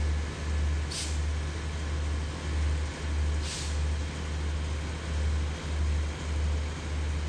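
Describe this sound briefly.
The standing diesel express train idling.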